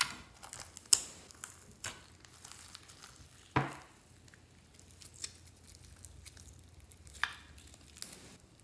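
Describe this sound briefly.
Glitter slime being kneaded and folded by hand, giving sticky squishing with irregular sharp pops and crackles as air pockets burst.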